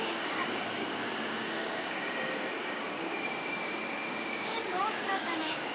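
A train running in the station: a steady loud rumble with several high squealing tones held over it.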